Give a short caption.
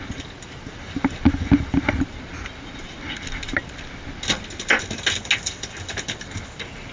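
Scattered sharp clicks and knocks of a spinning rod and reel being handled while reeling in a hooked fish.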